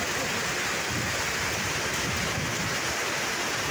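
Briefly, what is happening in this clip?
Heavy rain pouring steadily: a dense, even hiss that holds at the same level throughout.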